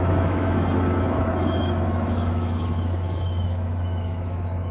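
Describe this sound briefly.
Diesel-hauled train approaching and passing, its engine rumble growing steadily louder.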